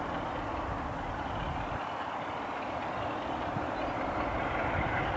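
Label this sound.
diesel locomotive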